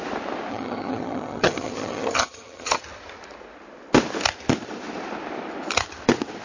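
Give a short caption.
Fireworks going off: a rapid, irregular string of sharp bangs, well over a dozen.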